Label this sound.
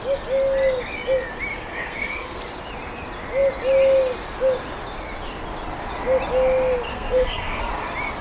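dove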